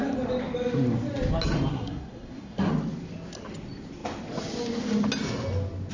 Zenklova street, buffet
At Zenklova street in Liben, there is an old butcher shop and cheap popular meat buffet, where working class comes for lunch.
Prague, Czech Republic, 5 December 2010